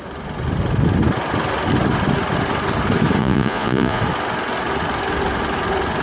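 Car engine idling steadily with the hood open, with low, muffled talk in the first few seconds.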